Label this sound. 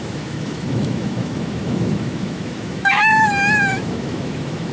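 rain and cat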